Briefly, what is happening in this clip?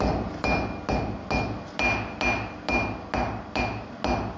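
Blacksmith's hand hammer striking hot iron on an anvil.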